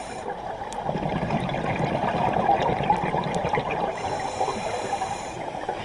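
Scuba breathing heard underwater: the bubbling, crackling exhaust of an exhale through a regulator, then a hissing inhale about four seconds in that lasts over a second before the bubbling resumes.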